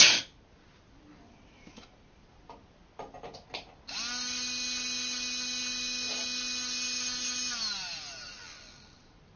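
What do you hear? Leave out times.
The small brushed DC motor (RS385) of a cordless hand vacuum is test-run in short bursts.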